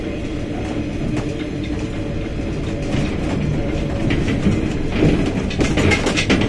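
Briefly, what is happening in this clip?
Diesel locomotive running along the line: a steady engine drone under rattling and clicking from the wheels and running gear.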